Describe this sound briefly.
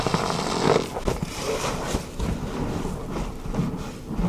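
Car wash sponge squeezed and kneaded by gloved hands in a basin of thick detergent foam.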